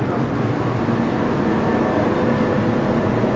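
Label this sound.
train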